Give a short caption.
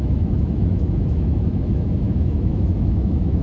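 Steady cabin noise inside a jet airliner descending on approach: engine and airflow rumble, heaviest in the low end and even throughout, with a faint steady hum.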